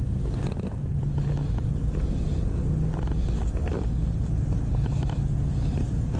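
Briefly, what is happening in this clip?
A steady low engine-like drone, with close rustles and scrapes as a stringer rope is handled.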